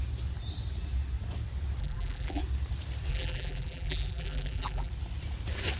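Forest ambience: a steady high-pitched drone of insects over a low rumble, with a few light clicks and rustles near the middle and end.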